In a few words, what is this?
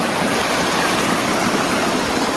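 rushing noise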